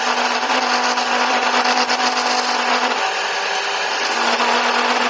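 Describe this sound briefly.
Electric wood lathe running with a steady hum while a hand-held chisel scrapes and cuts inside the spinning wooden blank, hollowing out a wooden cup.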